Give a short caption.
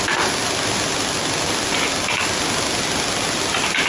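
Computer keyboard keys being typed in short runs of clicks with brief pauses, as lines of a short program and a command are entered.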